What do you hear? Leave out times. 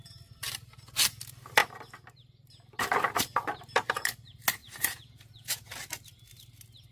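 Irregular sharp knocks of a hand tool striking bamboo, often several in quick succession with short pauses between.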